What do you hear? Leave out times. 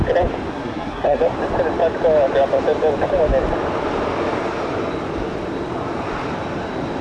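Jet airliner engines running as the plane rolls along the runway.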